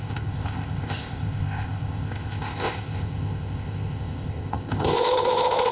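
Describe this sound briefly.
McNeilus rear-loader garbage truck idling.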